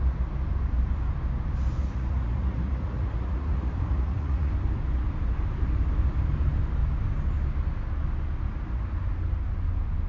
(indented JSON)
{
  "title": "Kangoeroepad, Zoetermeer",
  "date": "2010-10-13 17:13:00",
  "description": "Next to a big road",
  "latitude": "52.06",
  "longitude": "4.50",
  "timezone": "Europe/Amsterdam"
}